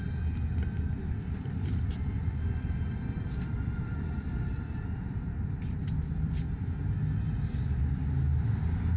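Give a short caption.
Downtown street background.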